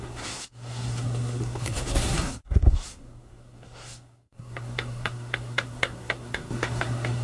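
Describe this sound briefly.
Stiff bristle paint brush scraping and brushing paint over palette paper and canvas, in a few short separate stretches over a steady low hum.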